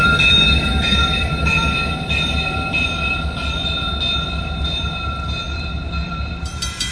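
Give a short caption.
A diesel locomotive running light approaches and passes.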